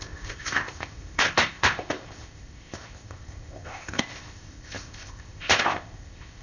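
Light handling noises on a workbench: a few short rustles and clicks, a cluster about one and a half seconds in and another near six seconds, over a faint low room hum.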